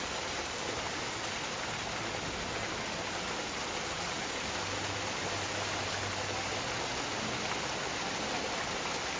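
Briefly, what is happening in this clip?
Fountain water pouring from the sculpted rocks and splashing into its stone basin: a steady, unbroken rush.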